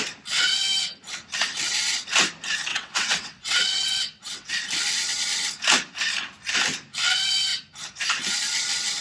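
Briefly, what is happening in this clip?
LEGO Mindstorms EV3 MindCuber robot solving a Rubik's cube.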